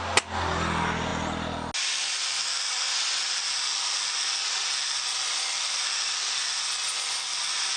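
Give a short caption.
A few sharp knocks as a wooden handle is seated on a sword's tang.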